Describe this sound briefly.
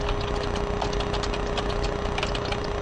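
Typing on a computer keyboard: a quick, irregular run of light key clicks over a steady low hum.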